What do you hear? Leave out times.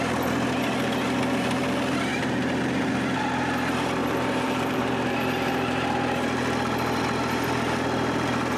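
John Deere 350 crawler dozer's engine running steadily as the dozer is driven, a constant drone with no break.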